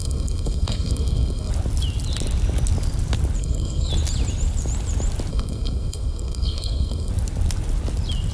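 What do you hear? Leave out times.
Crackling wood fire: a steady low rumble with scattered sharp pops.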